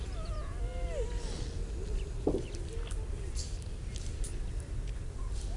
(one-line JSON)
{"title": "Unnamed Road, Louth, UK - grey seals soundscape ...", "date": "2019-12-03 11:35:00", "description": "grey seal soundscape ... mainly females and pups ... parabolic ... bird calls ... mipit ... curlew ... crow ... skylark ... pied wagtail ... redshank ... starling ... linnet ... all sorts of background noise ...", "latitude": "53.48", "longitude": "0.15", "altitude": "1", "timezone": "Europe/London"}